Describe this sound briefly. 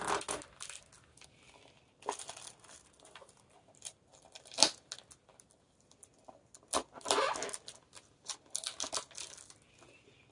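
Plastic shrink-wrap being picked at and torn off a 4K Blu-ray case: faint crinkling and tearing in fits and starts, coming away in bits, with short quiet pauses and a few sharper crackles.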